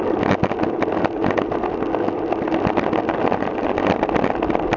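Road bicycle riding noise: a steady rush of tyres on tarmac and wind, dotted with frequent small clicks and rattles.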